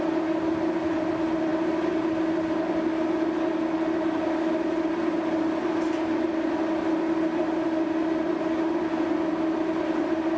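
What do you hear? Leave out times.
Steady, loud machinery drone aboard a docked car ferry: an unchanging hum with a strong low tone and a weaker tone an octave above it, from the ferry's onboard machinery.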